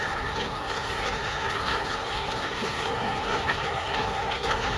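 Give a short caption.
Several electric radio-controlled racing boats running together at a distance, a steady whine of several overlapping motor tones over a noisy hiss.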